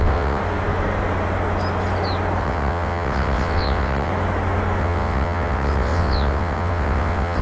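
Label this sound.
bird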